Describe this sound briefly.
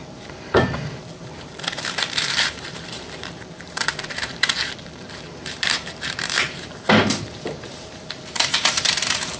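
Knife cutting through raw cabbage: crisp crunching and tearing of the leaves in irregular strokes as the hard core is cut out, with a few sharp knocks.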